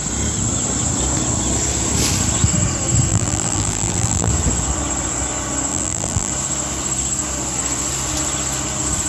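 Steady high-pitched insect chirring from the surrounding fields, with a low engine rumble underneath from a loaded sugarcane truck moving away down a muddy track.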